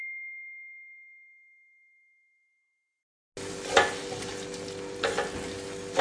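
A single chime tone fading away over about three seconds. After a moment of silence, a wooden spatula stirs noodles in a non-stick pan over a faint sizzle, with about four short scraping strokes.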